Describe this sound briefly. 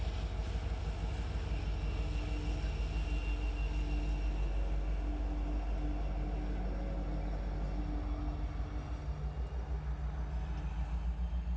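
Freight train of covered hopper cars rolling past with a fast, even clatter of wheels over the rail joints.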